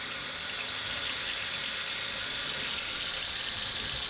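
Kitchen tap running steadily into a stainless steel sink, the stream splashing over a face and hand held under it to rinse out an eye.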